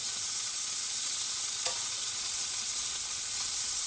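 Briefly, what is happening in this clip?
Coot breast strips sizzling steadily as they fry in butter in a stainless steel pan, with a few light clicks of metal tongs against the pan as the pieces are flipped.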